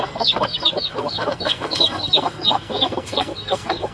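A chick peeping over and over, about four to five high, falling peeps a second: the distress call of a chick cut off from its mother hens. Broody hens cluck low underneath it.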